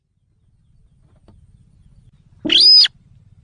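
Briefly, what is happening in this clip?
Slaty-breasted rail (sintar) calls played as a bird-trapping lure.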